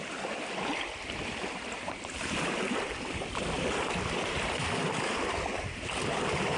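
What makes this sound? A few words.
lake waves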